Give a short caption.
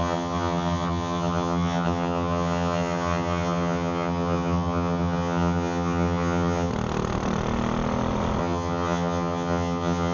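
Racing kart engine running hard on track, heard from on board, its pitch sliding down and climbing back up several times as the revs rise and fall through the corners.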